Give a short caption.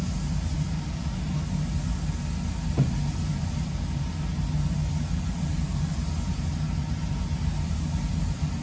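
Steady low mechanical hum.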